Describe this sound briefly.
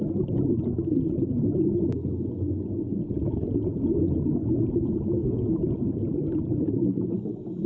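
Underwater sound of a scuba dive heard through an action camera's waterproof housing.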